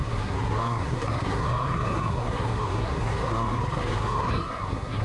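Motorcycle engine running under way, with a steady low rumble and a whine that rises and falls repeatedly as the throttle opens and closes.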